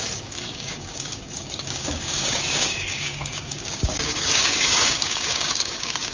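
Disposable plastic food-prep gloves crinkling and a knife cutting through ripe mango flesh, a soft scratchy rustle, with one low knock about three and a half seconds in.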